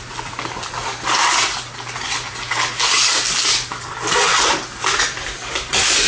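A trading-card box being opened and its foil-wrapped pack unwrapped by hand: short bursts of crinkling and rustling, about five of them.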